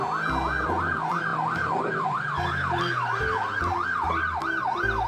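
Police car siren in a fast yelp, its pitch sweeping rapidly up and down about three times a second without a break.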